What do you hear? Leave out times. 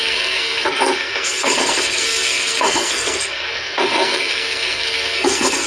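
JML Pop n Play motorised peekaboo cat toy running: a steady motor whir inside its plastic dome.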